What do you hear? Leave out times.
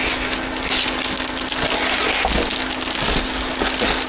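Plastic bag around a packaged jersey crinkling and rustling as it is handled, with a few sharper knocks and clicks. A faint steady low hum runs underneath.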